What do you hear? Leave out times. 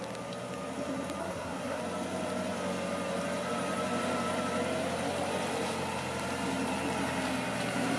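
Balkancar Record MPR-20 off-road utility truck driving along a gravel track, its steady motor hum growing louder as it comes closer.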